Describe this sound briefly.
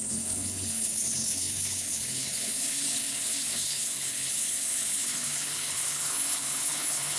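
Super stock pulling tractor's turbocharged diesel engine at full throttle, pulling the weight sled down the track.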